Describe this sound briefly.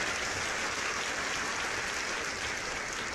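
Applause that gradually fades away.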